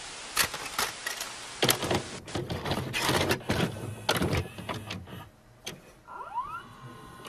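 Videocassette recorder loading and starting a tape: a run of mechanical clunks and clicks with motor whirring between them, and a short rising whine about six and a half seconds in.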